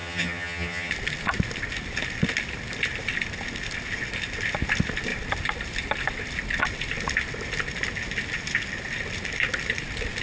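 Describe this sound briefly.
Underwater sound picked up by a GoPro in its housing: a steady hiss with scattered sharp clicks and knocks.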